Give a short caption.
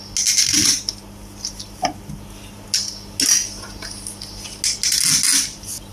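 Light metallic clicks and knocks from a small 12 V tyre-inflator air compressor being handled and turned over during reassembly.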